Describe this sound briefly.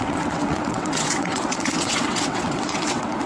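Clear plastic film crinkling in a dense run of small crackles as hands handle and unwrap a roll of grosgrain ribbon.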